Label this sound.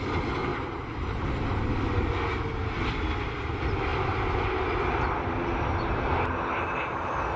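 jet airliner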